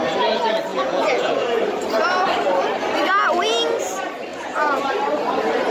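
Restaurant dining-room chatter: many diners talking at once in a steady babble, with a few nearer voices standing out around the middle.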